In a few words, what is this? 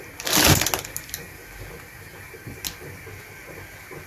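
plastic container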